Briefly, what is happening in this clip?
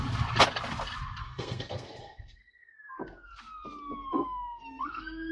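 Car collision.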